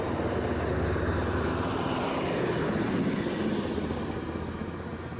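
Lanka Ashok Leyland bus driving past close by, its diesel engine and tyre noise loudest in the first half and then fading, with a falling pitch as it goes by.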